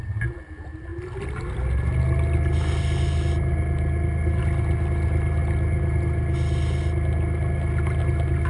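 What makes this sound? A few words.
underwater scooter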